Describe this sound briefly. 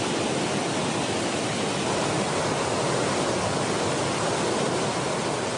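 A huge waterfall: a steady, loud rush of falling water.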